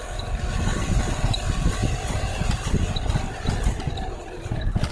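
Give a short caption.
Electric downhill mountain bike rolling fast down a rough dirt trail: steady rumble and rattle of tyres and frame over the gravel, with wind on the microphone.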